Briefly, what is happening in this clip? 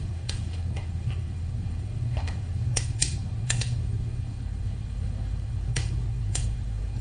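Sharp, irregular clicks of a FrSky X-Lite S radio transmitter's switches and buttons being flicked and pressed, over a steady low hum.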